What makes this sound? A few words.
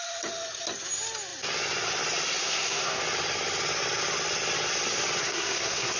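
machine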